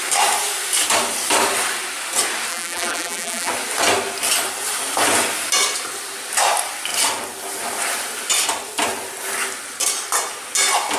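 Chicken pieces frying in oil with ground spices in a metal kadai, sizzling steadily, while a metal spatula scrapes and turns them against the pan about twice a second: the dry 'kosha' stage of frying meat down with its masala before water goes in.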